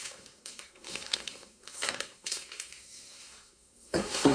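Toy packaging being handled: scattered light taps and rustles of plastic wrap and cardboard, then a louder bump and scrape about four seconds in as a hand reaches into the cardboard box.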